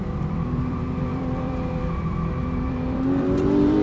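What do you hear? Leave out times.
Porsche GT3's naturally aspirated flat-six engine heard from inside the cabin under hard track driving, its pitch climbing repeatedly as it accelerates and dropping back at each gear change or lift for a corner.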